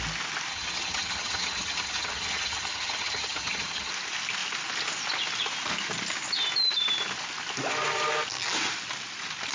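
Steady rain falling on a wet paved patio, an even hiss throughout, with a few short bird chirps about two-thirds of the way in. Near the end comes a brief, louder rustling swish.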